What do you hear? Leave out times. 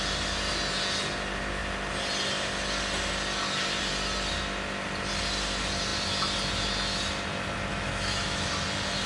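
Aquarium pump running.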